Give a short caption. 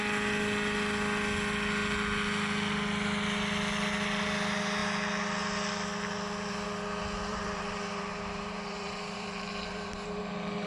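Engine of an ultralight tow plane for aerotow hang-glider launches.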